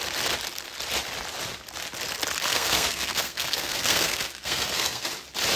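Clear plastic packaging crinkling and rustling loudly as it is pulled and worked open by hand, in uneven surges with no let-up.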